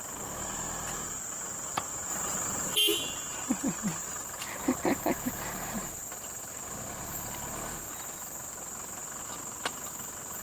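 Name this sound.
digging tool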